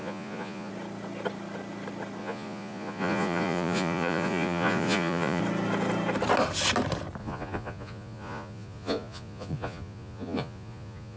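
Ballpoint pen scratching as it writes on card, over a low steady hum. About six and a half seconds in comes a sharp, loud crack, followed by a few light knocks and clicks.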